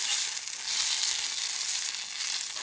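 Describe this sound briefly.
Thin pancake batter sizzling steadily on a hot muurinpohja griddle pan as its first side cooks.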